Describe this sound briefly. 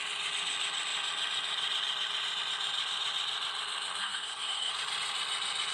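HO scale model well cars with metal wheels rolling past on track, their wheels clattering and rattling steadily on the rails.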